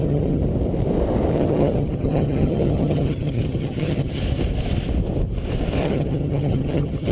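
Wind buffeting a GoPro's microphone while the snowboard runs fast over packed snow: a loud, steady rush of low noise with no pauses.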